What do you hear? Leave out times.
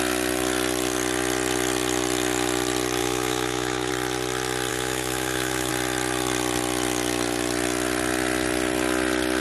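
Motorcycle engine running under load as it drives a 3-inch self-priming water pump, over the hiss of the pumped water splashing out.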